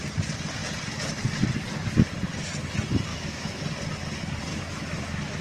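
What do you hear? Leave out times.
JCB 3DX backhoe loader's diesel engine running steadily as the machine drives.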